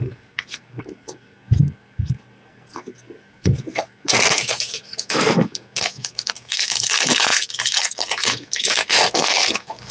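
A foil trading-card pack wrapper, a 2014-15 SPx basketball pack, being torn open and crinkled by hand. It begins with a few light ticks of cards being handled, then from about three and a half seconds in comes loud crackling in several bursts.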